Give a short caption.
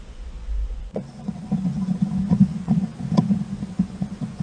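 Close handling sounds from fly tying at the vise.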